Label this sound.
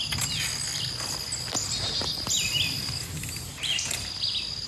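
insects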